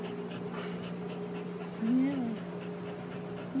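A pit bull mix dog panting steadily while being petted, with a short rising-and-falling hum about halfway through.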